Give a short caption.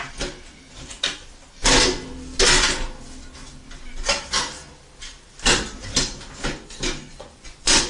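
Irregular metallic clanks, knocks and scrapes of a Broan 655 bathroom heater/fan unit's sheet-metal box being handled, hooked onto its mounting tabs and pushed up into its ceiling housing, with a few louder knocks among quieter rattling.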